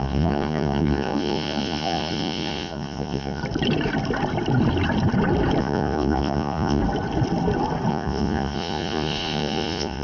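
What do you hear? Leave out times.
A scuba diver breathing through a regulator underwater.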